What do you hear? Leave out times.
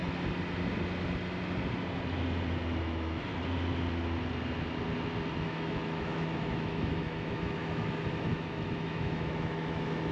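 Triumph Speed Triple 1200 RS's inline three-cylinder engine running at a steady cruise under a constant rush of wind and road noise.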